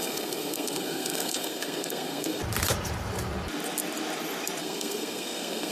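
Hands handling small plastic craft pieces: a few faint, scattered clicks and taps, the sharpest about two and a half seconds in, over a low steady hiss.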